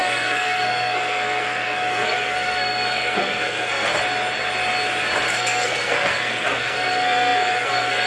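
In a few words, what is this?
vacuum cleaner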